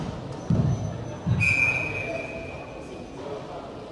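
Thuds of a cycle ball being struck and bouncing, twice in the first second and a half, then a clear high tone that sets in right after the second thud and fades away over about a second and a half.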